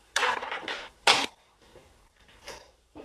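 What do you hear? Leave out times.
Handling noises of a flat-pack particleboard cabinet being assembled: irregular sharp knocks and clicks with bursts of scraping in between, including the pressing of its plastic wall-hanging brackets.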